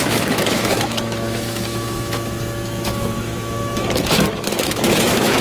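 Kubota KX080 excavator's diesel engine running steadily with a hydraulic whine as the bucket drags and tears the vinyl pool liner and debris, making continuous crackling and scraping. A sharp crack stands out about four seconds in.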